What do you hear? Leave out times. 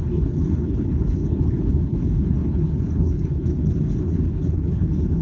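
Boeing 757-200 cabin noise on approach, heard from a window seat over the wing: a steady, loud, low rumble of engines and airflow, with a faint steady whine above it.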